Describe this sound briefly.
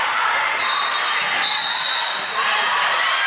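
Girls' voices calling out across an echoing gym during a volleyball match, with the thuds of a volleyball bouncing or being struck on the court.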